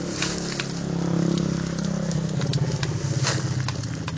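A vehicle engine, motorcycle-like, running nearby. It grows louder from about a second in and drops somewhat in pitch past the middle, with scattered sharp clicks over it.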